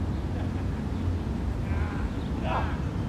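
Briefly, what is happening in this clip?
Outdoor background: a steady low rumble.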